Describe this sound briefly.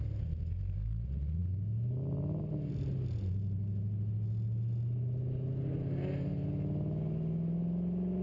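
Audi B8 S5's 4.2-litre V8 with test pipes in place of the catalytic converters and a 2.5-inch stainless cat-back exhaust. It holds a steady note at the drag strip start line.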